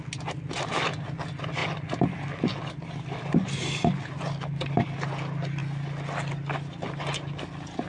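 Hands scrubbing and squeezing a cloth in soapy water in a metal basin: wet rubbing and squelching, broken by a few sharp knocks.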